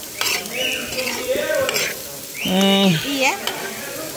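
Small whole potatoes sizzling in hot oil in a frying pan while being stirred with a spatula, with a few clicks of the utensil against the pan. A brief voice sound comes over it about two-thirds of the way through.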